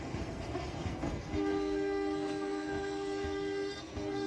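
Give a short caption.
Train rolling slowly over jointed track with scattered wheel clicks.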